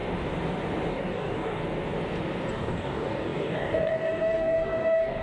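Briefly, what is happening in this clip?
A train running, its wagons rolling on the rails in a steady noise.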